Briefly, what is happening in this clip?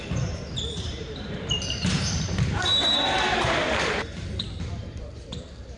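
Indoor volleyball play in a large gym: the ball struck with sharp slaps, players calling out and spectators cheering in loud bursts several times, and short high sneaker squeaks on the hardwood floor.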